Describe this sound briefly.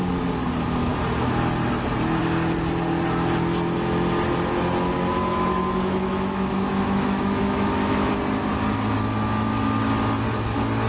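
Caterham 270R race car's Ford Sigma four-cylinder engine at full throttle, heard from the open cockpit. The pitch climbs in long pulls and drops suddenly a few times, with wind noise underneath.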